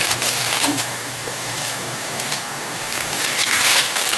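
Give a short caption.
Cellophane being crinkled and crumpled by hand in irregular crackling bouts, with short pauses between them.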